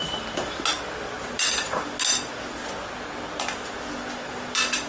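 Spatula tapping and scraping against a glass mixing bowl while whipped cream is scooped out: a handful of short, sharp clicks spaced irregularly, a second or so apart.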